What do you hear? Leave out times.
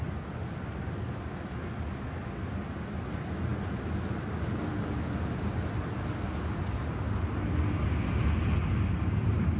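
Automatic car wash tunnel machinery heard from inside the car.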